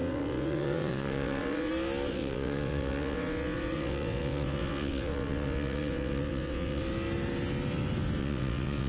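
A 1987 Honda VFR's V4 engine revving up as the motorcycle accelerates, with short breaks in the climbing pitch about two, three and a half and five seconds in, as at gear changes. After the last break it pulls steadily, slowly rising, with wind rushing over the helmet-mounted microphone.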